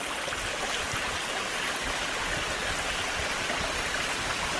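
A stream flowing steadily, an even wash of running water with no breaks.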